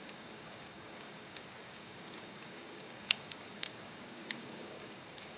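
Dry autumn leaves falling and landing on leaf litter and branches: a scattering of light, sharp ticks and pats, most of them around the middle, over a steady soft hiss.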